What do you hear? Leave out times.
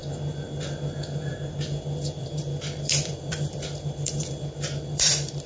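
Dry cinnamon bark being snapped by hand into pieces over a stainless steel pot: small dry cracks and clicks.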